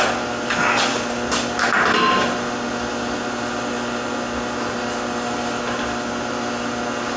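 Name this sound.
impact wrench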